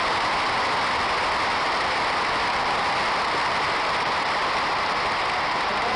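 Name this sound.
crowd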